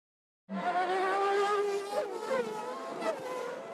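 Race car engine at high revs, holding one pitch, then braking for a corner with quick throttle blips on the downshifts about halfway through and again near the end.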